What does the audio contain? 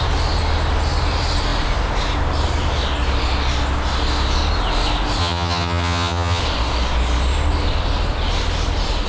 Soundscapes > Urban
AMBSubn Street cleaner and small murmuration of starlings near the suburbs, Karlskrona, Sweden
Recorded 09:48 03/06/25 It’s actually on a forest trail but closeby is a road and parking lot that gets cleaned back and forth by a street sweeper. While the murmuration is constant, the sweeper sometimes goes away to another road. The forest also has other birds and in the beginning there’s some short hammering. Zoom H5 recorder, track length cut otherwise unedited.
Murmuration, Sweeper, Sweden, Morning, Karlskrona, Bergsa, Starlings, Suburbs, Noisy, Street, Field-Recording, Road, Cleaner